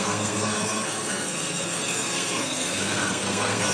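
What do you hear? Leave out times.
Steady machine-shop hum with metal tool clatter as clamps are fitted by hand to a large cast-iron gear blank on a lathe.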